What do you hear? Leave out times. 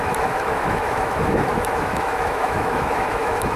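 Outdoor road noise heard from a moving bicycle.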